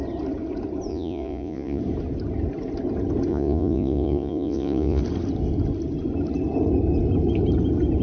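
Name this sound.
boat motor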